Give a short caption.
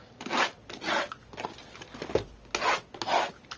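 Utility knife slicing and tearing the plastic shrink wrap on a trading-card box: a string of short scraping, tearing strokes.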